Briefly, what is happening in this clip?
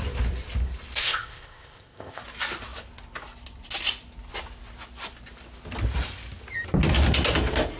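A string of irregular thunks, knocks and clatter from things being handled and moved about, ending with a videotape being pushed into a VCR.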